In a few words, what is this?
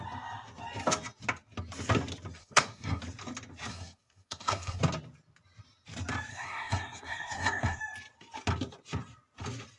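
screwdriver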